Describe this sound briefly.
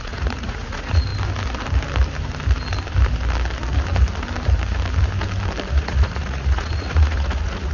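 Outdoor ambience dominated by wind buffeting the microphone, with scattered light crackles and rustling.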